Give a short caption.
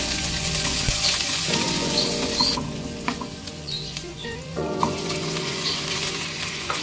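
Garlic, onion and diced pork sizzling in hot oil in a wok, stirred with a wooden spatula.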